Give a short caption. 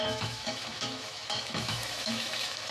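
Green peppers with tomato frying in oil in a stainless steel pot, sizzling and growing louder, while a spatula stirs and knocks against the pot.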